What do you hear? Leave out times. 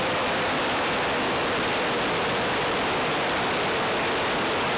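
Loud, steady noise of an RC model Tiger Moth's motor and propeller with wind rushing past, picked up by a microphone on board the plane, with a faint tone that wavers slightly in pitch.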